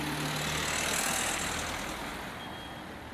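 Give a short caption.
A car passing close by.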